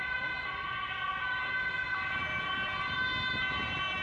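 Emergency-vehicle siren sounding as several steady, high tones that change pitch only slightly, over a low rumble, getting gradually louder.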